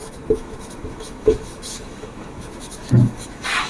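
Marker pen writing on a whiteboard: faint, short strokes and taps, with a short low sound about three seconds in.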